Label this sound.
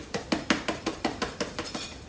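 metal canister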